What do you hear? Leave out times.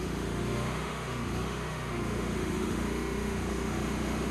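Boat's Predator small gas engine running at speed under way, its steady note dipping briefly a few times and recovering, with the rush of water and wind past the hull.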